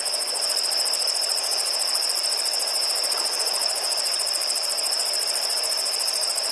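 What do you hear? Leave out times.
Night chorus of crickets trilling steadily and without a break, a high continuous ring over a softer, even hiss.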